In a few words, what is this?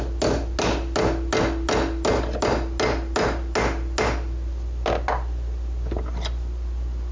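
hammer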